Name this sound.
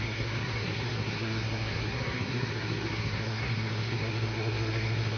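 appliance hum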